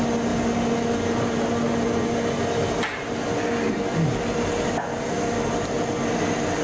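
Steady hum and whir of running workshop machinery, with a constant low tone that drops away about two seconds in.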